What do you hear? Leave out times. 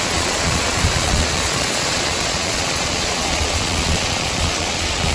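A river waterfall pouring over rock ledges: a steady, even rush of falling water.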